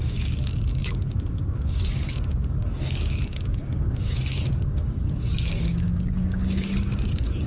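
Spinning reel being worked against a hooked, fighting fish on an ultralight rod: bursts of fine rapid clicking about every second, over a steady low rumble.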